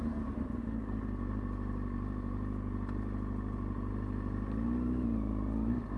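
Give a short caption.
2003 Kawasaki ZX-6R 636's inline-four engine running steadily at low revs as the bike rolls slowly.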